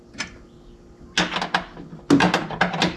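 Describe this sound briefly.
Hand ratchet clicking in short bursts, with pauses between strokes, as the bolts of a roof-rack bracket are snugged up.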